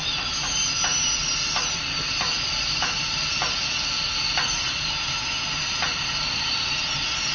Poznan, Kochanowskiego street - kettle warm up/cool down
boiling water for tea in a tin kettle. Buildup and part of the cool down. (sony d50)